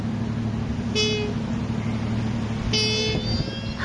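Koala bellowing: a deep, steady, rumbling growl, with two short higher-pitched calls about one and three seconds in.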